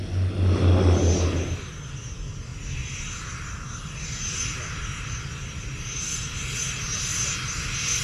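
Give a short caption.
A twin-engine propeller plane taking off.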